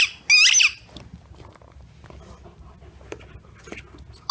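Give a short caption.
Husky puppy chewing a squeaker toy, setting it squeaking very fast in runs of many squeaks.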